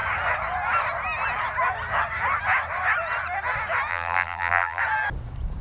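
A chorus of harnessed sled dogs barking, yelping and yipping all at once, excited while hitched and held on the line before running. The chorus cuts off sharply about five and a half seconds in, leaving a low rumble of wind on the microphone.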